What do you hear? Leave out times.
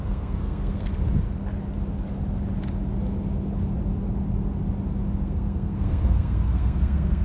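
Kawasaki ZX-10R's inline-four engine idling steadily through an Akrapovic exhaust, a low even rumble.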